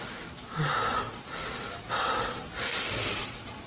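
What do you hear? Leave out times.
A man breathing hard in sobbing gasps, about nine breaths at uneven intervals: acted weeping.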